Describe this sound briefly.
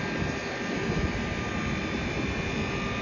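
Stationary SNCB electric locomotive humming at the platform, its fans and converters giving a steady whine with a low rumble beneath.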